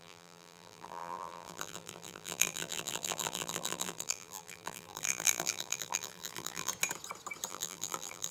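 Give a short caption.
A metal spoon stirring fast in a ceramic mug, clinking quickly and steadily against the sides.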